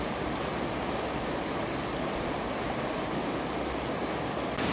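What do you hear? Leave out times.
Running water flowing steadily over stone.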